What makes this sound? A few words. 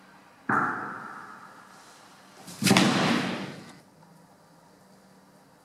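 hands on paper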